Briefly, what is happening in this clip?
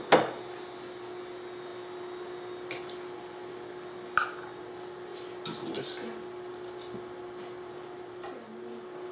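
Portable induction cooktop running with a steady hum while heating a saucepan of sugar syrup.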